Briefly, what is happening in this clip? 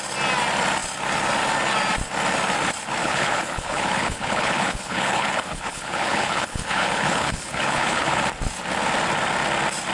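Motor-driven grinding disc sharpening a steel bandsaw blade: the teeth rasp against the spinning disc.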